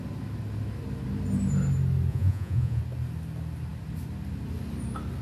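Low engine-like rumble, swelling for about a second and a half from one and a half seconds in and then settling back.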